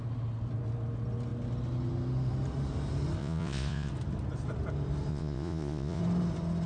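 Turbocharged VAZ 2108's four-cylinder engine heard from inside the cabin, accelerating through the gears: the revs drop at a shift right at the start, climb for about four seconds, drop again at a second upshift with a brief hiss, then climb again.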